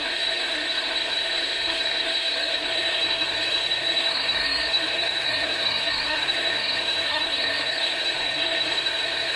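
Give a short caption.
Electric RC helicopter's motor, gears and rotor running with a steady, many-toned whine, close to the onboard camera.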